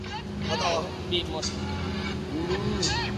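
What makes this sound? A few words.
voices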